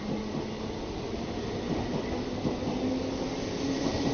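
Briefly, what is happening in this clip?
MTR East Rail Line electric train running through the station without stopping: a motor whine rising steadily in pitch over wheel-on-rail noise, growing louder as the cars pass.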